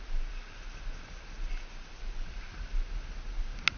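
Wind rumbling on the microphone, rising and falling in gusts, with one sharp click near the end.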